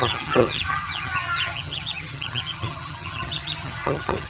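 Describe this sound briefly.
A brood of newly hatched ducklings peeping.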